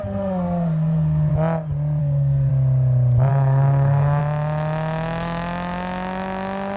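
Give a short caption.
Open-top roadster's engine during an autocross run, heard from inside the cockpit: the revs climb and fall again and again as the car accelerates down straights and slows for turns, with wind and road noise underneath.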